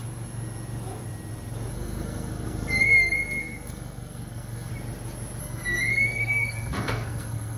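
Toyota HiAce Super GL van's engine idling with a steady low hum. Two short, high whistle-like chirps come about three seconds apart, the second rising slightly, and a single knock sounds about seven seconds in.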